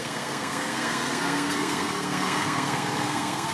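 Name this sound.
vehicle engine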